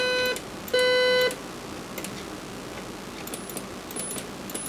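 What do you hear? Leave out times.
Amiga 4000 audio test tones played through a small Divoom speaker.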